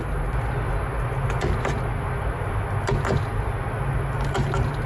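A tool punching the truck bolt holes through clear griptape from the top of a skateboard deck: four sharp pops, one about every second and a half.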